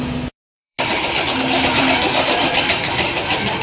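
Large prize wheel spinning, its pointer clicking rapidly and evenly over the pegs. The sound drops out for half a second at a cut, about half a second in, before the ticking starts.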